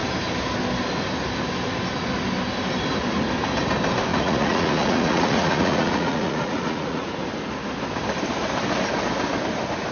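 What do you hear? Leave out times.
Freight train cars (tank cars and covered hoppers) rolling past close by.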